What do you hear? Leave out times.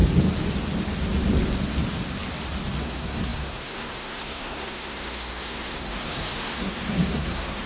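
Steady rain falling, with thunder.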